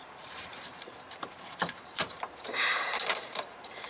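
Small metallic clicks and a short scraping rattle from hands working the fuel filter's clamp and fuel lines while loosening the clamp, with one sharp click about two seconds in and a quick cluster of clicks around three seconds.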